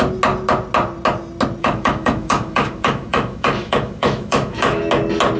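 Hand hammer striking in a fast, even run of about four to five blows a second, fastening chicken wire to wooden framing.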